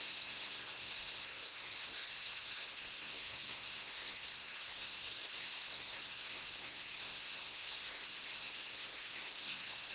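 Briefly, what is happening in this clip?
Steady static noise: an even, high-pitched hiss at a constant level, with no clicks or tones in it.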